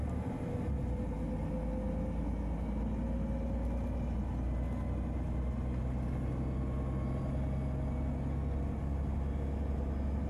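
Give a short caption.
Volvo B7TL bus's Volvo D7C diesel engine and Voith automatic gearbox under way, heard inside the bus: a steady low drone with whines that rise and fall in pitch several times as the bus speeds up and slows down.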